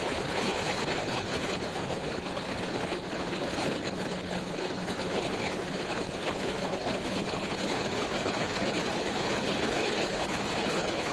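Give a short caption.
Onboard sound of an open-cockpit race car's engine pulling hard at full throttle.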